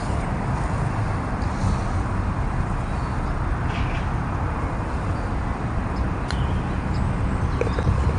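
Wind buffeting the phone microphone with a steady low rumble. About two-thirds of the way through, a putter strikes a golf ball with a single sharp click, and a small knock follows just before the end as the ball drops into the cup.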